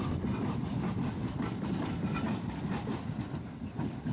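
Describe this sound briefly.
PESA tram rolling over the points and rail joints: a steady rumble with clacking wheels that fades as the tram moves away.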